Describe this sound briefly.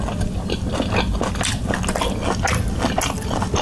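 Close-miked chewing and crunching of a hand-eaten mouthful of khichuri rice with raw cucumber and carrot salad, with many short crisp clicks and wet mouth noises. A steady low hum runs underneath.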